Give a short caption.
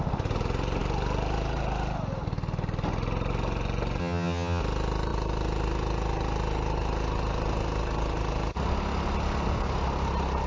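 270cc four-stroke kart engine running hard, heard from the driver's seat.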